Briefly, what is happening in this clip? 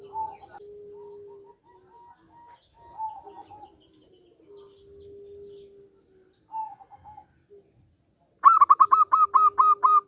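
Zebra dove (perkutut) singing.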